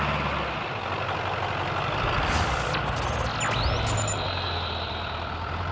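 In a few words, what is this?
pickup truck engine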